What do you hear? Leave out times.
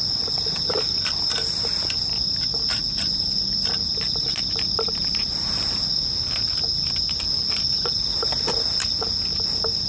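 Steady high-pitched trilling of crickets, with faint scattered clicks from cats eating.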